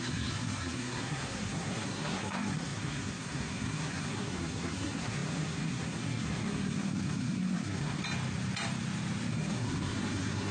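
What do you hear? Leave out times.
Street traffic with vehicle engines running and passing, and a few sharp metallic clanks while a jeepney is chained to a flatbed tow truck.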